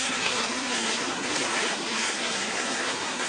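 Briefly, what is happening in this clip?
Nilgiri Mountain Railway steam train crossing a girder bridge, a steady noise of the running train.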